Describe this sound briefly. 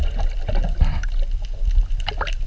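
Water heard from a submerged camera: a constant low rush with scattered clicks, crackles and bubbling.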